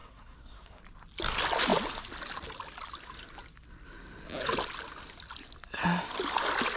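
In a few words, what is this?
fish splashing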